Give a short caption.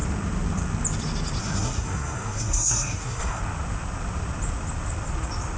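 Backyard birds chirping in short, high notes over a steady low rumble. Three brief, louder, lower calls stand out.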